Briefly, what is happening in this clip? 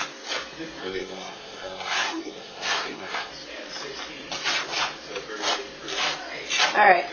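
Fork scraping and clicking against a plate as it stirs flour, breadcrumbs and seasoning together.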